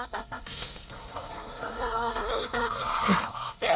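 Several hens clucking and calling while they scramble to peck up crickets: quick short clucks, then longer drawn-out calls, with two louder short calls near the end.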